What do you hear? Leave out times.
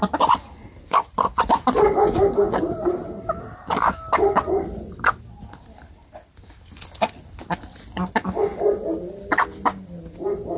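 Hens clucking as they crowd round a piece of bread and peck at it.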